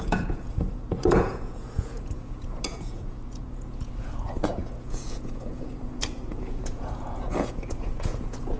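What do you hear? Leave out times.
Close-up eating sounds: food being chewed, with wooden chopsticks and a spoon clicking and scraping against bowls and dishes.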